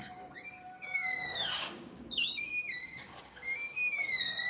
Porte de la loge, collège de Saint-Estève, Pyrénées-Orientales, France - Porte de la loge
La porte de la loge.
Preneuse de son : Aurélia.
17 February 2011